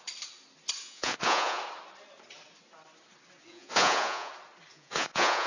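Gunshots at an indoor shooting range: several loud reports, the biggest about one and a half seconds in, four seconds in and twice in quick succession near the end, each ringing out with a long echo off the range walls.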